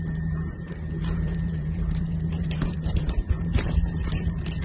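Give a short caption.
Quick runs of light, high-pitched ticking and scratching.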